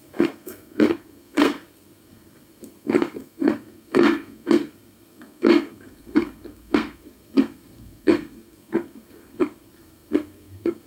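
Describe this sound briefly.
Close-up crunching and chewing of a crisp white Severskiy confection.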